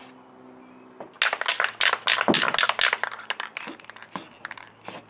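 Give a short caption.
Sheet of cardboard being handled and pressed against a van's rear door frame as a paint mask, crinkling and scraping with sharp clicks.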